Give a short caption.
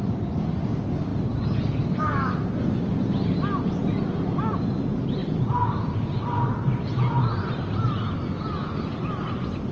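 Birds calling outdoors in bursts of short repeated calls.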